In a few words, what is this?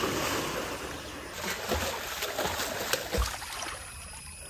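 water splashing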